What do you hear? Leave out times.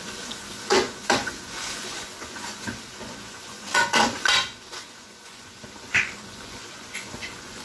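Metal spoon stirring yogurt into chicken curry in a metal kadhai, clinking and scraping against the pan in scattered sharp knocks, some in quick pairs and a triple, over a faint sizzle.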